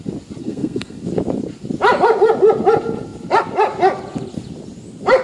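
Dog barking in quick runs of short barks, starting about two seconds in, with a pause before another run near the end.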